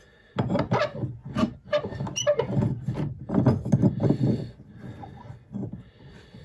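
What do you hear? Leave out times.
A hand file sharpening a Lumag HC10 woodchipper blade clamped in a bench vise.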